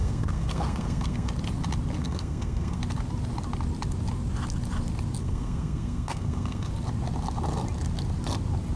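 Scattered small clicks and taps from hands handling plastic fishing tackle (beads, float, tackle box) while rigging a line, irregular, with one sharper click about five and a half seconds in, over a low steady rumble.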